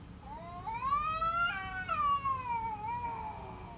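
Domestic cat giving one long, drawn-out meow that rises in pitch and then slowly falls away.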